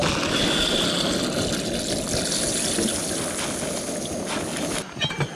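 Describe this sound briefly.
Water pouring from a bottle into a stainless steel camp pot.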